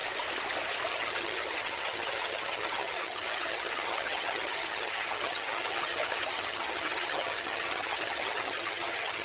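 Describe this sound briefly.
Shallow brook water running and splashing over rocks: a steady, unbroken rush that is mostly high and hissy, with little deep rumble.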